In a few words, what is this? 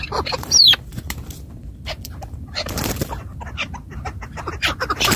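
chukar partridge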